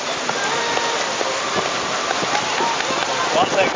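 Water rushing and splashing along the hull of a moving boat, a steady crackling hiss.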